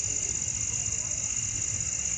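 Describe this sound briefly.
Steady, high-pitched night chorus of crickets, unbroken throughout.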